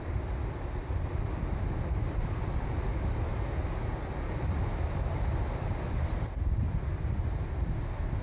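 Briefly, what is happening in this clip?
Ocean surf breaking on a beach, a steady rush of foaming waves with heavy wind rumble on the microphone.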